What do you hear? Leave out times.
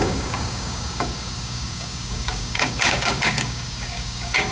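Scattered metal clicks and knocks as a steel carpenter square is set and clamped against a sawmill head saw's shaft collar and frame.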